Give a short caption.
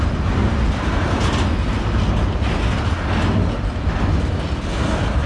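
A train running past with a steady low rumble and wheel noise.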